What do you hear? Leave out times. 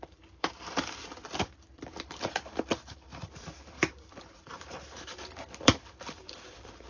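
Packaging of a small box being opened by hand.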